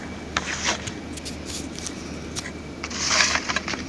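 Plastic CD jewel case and its paper booklet being handled: scattered light clicks and taps, and a brief papery rustle about three seconds in.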